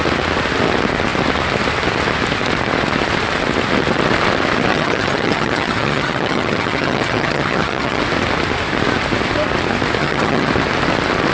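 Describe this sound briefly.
Heavy rain pouring down and splashing on the street, a steady dense hiss.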